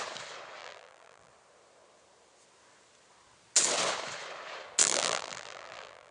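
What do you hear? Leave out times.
SIG Sauer P556 pistol firing 5.56 mm rifle rounds.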